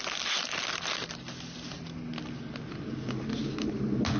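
A trading card pack wrapper crinkling as it is opened for about the first second and a half, then a few light clicks and rustles as the cards are handled.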